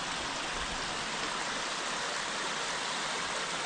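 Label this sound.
stream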